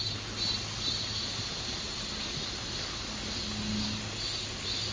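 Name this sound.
insects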